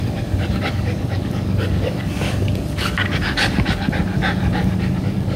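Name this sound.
dog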